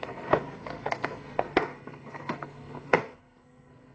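Plastic-and-metal clicks and knocks of hand tools being handled in a hard plastic tool case, as a pair of scissors is pulled out of its moulded slot. The sharpest knocks come about half a second in and a little after three seconds, then it goes quieter.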